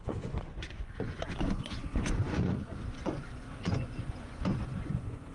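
Irregular knocks and clicks of gear being handled on a small fishing boat, over a steady low rumble of wind and water.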